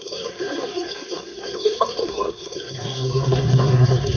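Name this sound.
water tap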